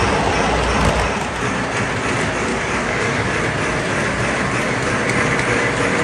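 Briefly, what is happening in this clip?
O gauge three-rail electric model trains running on the track, a steady rolling rumble and clatter of metal wheels on the rails.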